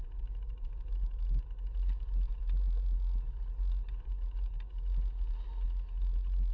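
Wind buffeting a GoPro camera's microphone on a moving bicycle: a loud, steady low rumble. A scatter of light, irregular clicks and knocks runs through it as the tyres roll over the planks of a wooden boardwalk.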